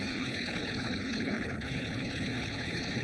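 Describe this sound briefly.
A steady engine drone with no change in pitch, under the hiss of an old film soundtrack.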